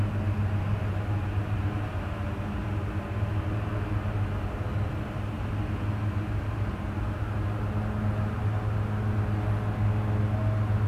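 A steady low hum with a soft hiss over it.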